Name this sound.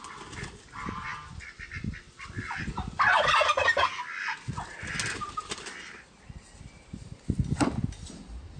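fowl; knife chopping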